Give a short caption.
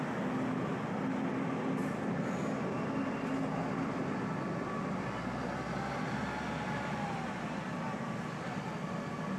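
Steady hum of a vehicle engine over city background noise.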